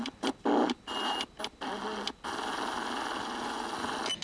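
Portable radio giving only static hiss, broken by several brief cutouts in the first two seconds and a short whistle about a second in. It is held against a failed LED bulb's switch-mode driver board to pick up switching interference, and none comes through: the driver is dead.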